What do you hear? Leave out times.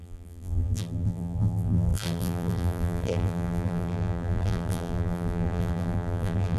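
Glue stick and paper being handled on a collage: soft rubbing and small taps.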